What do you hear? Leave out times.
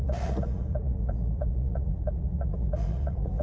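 Scania R450 lorry's 13-litre straight-six diesel running steadily, a low rumble heard from inside the cab.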